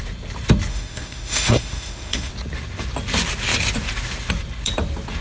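Locking pliers clicking and scraping against the steel shoe hardware of a rear drum brake as they are levered to pry a brake shoe off its spring: a handful of sharp metal clicks, with a couple of soft, effortful breaths.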